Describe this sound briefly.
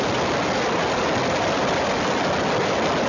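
Steady rush of wind and road noise on the onboard microphone of an open-cockpit Peugeot racing prototype lapping a track at speed, between about 100 and 210 km/h, with the engine buried in the wind.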